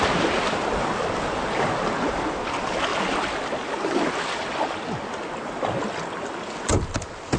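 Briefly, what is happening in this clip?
Turbulent tidal whitewater rushing and splashing around a kayak.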